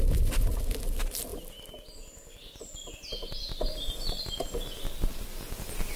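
Low wind rumble on the microphone fades away about one and a half seconds in, and a songbird sings a phrase of short high notes into the quiet. A brief second phrase comes as the rumble builds back near the end.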